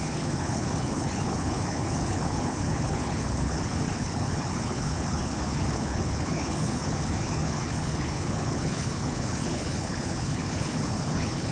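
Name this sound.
background noise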